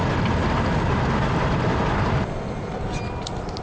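Steady low rumbling noise of a moving escalator, cutting off suddenly about two and a half seconds in to a quieter background with a few faint clicks.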